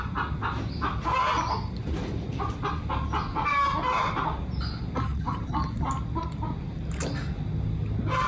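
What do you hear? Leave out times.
Chickens clucking in a long run of short repeated calls, over a steady low hum.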